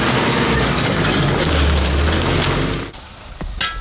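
Small tipper truck's diesel engine running as the truck sets off, with a deep steady hum that swells briefly about two seconds in. The sound cuts off about three seconds in.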